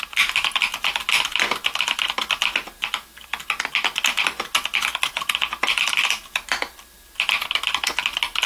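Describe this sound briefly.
Typing on a mechanical keyboard with lubed Kailh Pro Purple tactile switches, an aluminium plate and OSA keycaps. Quick keystrokes come in runs.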